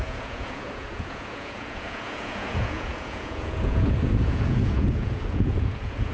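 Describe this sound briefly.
Wind buffeting the microphone in heavy, uneven gusts over the wash of a choppy sea.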